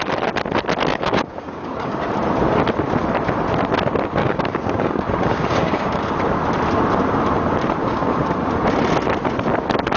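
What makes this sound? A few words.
pickup truck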